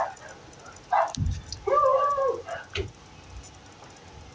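A dog barking a few short times, then giving a longer, drawn-out whining call about one and a half seconds in. There is a dull knock in between.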